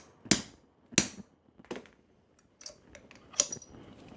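Hammer striking a spring-loaded hammer-type lug crimper that rests on a dumbbell: three sharp metal blows in the first second and a half, crimping a copper lug onto a battery cable. Fainter knocks and a brief metallic clink follow as the tools are handled.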